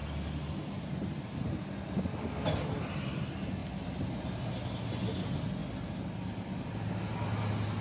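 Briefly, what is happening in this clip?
UD Quester truck's diesel engine running under way, heard from inside the cab as a steady low hum mixed with road and tyre noise, with a few faint clicks and rattles.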